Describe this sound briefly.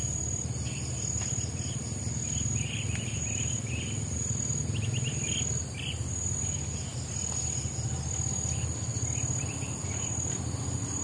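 Steady high-pitched drone of insects along a tropical riverbank.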